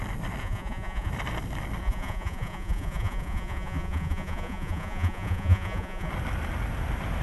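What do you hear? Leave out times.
Steady outdoor city rumble.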